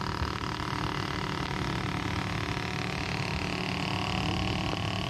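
Motorcycle riding along a wet road: steady engine running under continuous road noise.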